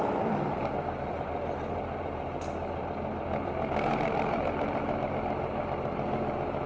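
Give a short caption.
John Deere 6820 tractor's diesel engine running.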